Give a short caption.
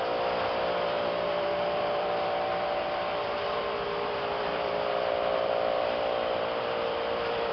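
Steady drone of ventilation fans and machinery.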